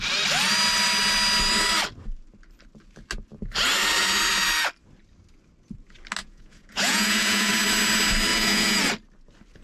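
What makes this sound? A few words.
drill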